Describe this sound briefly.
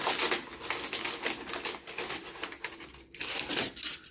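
Brown paper bag crinkling and rustling as Lebanese flatbread is pulled out of it.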